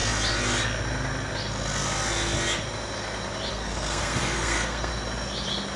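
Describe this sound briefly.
Electric bench grinder running with a steady hum while a large truck inner tube is pressed against its abrasive buffing wheel in repeated strokes, rasping the rubber rough around the puncture ready for a patch.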